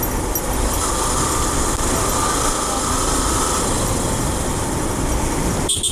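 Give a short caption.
Motorcycle riding through city streets: steady engine and wind rumble.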